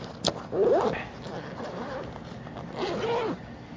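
A click, then a camera bag's zipper pulled open in two rasping strokes, about a second in and about three seconds in.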